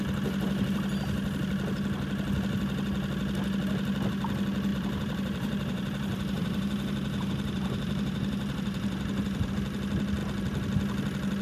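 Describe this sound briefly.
Boat outboard motor running steadily at low trolling speed, a constant even hum, with a few faint clicks over it.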